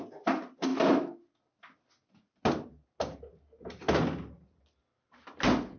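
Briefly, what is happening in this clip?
GE French-door refrigerator door being handled on its hinge and swung shut.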